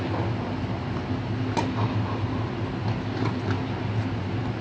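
Tennis racket striking a ball in a baseline rally, with a sharp pop about two seconds in and fainter ticks of other hits and bounces. Underneath runs a steady low hum from the air-supported dome's blowers.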